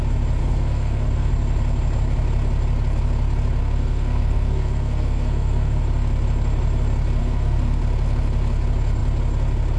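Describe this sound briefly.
Semi-truck's diesel engine idling steadily, heard from inside the cab.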